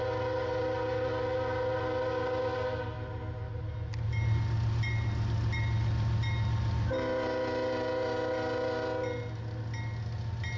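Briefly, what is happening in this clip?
CSX diesel freight locomotives' multi-chime air horn sounding in separate blasts.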